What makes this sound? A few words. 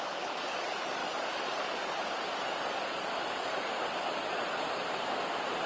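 river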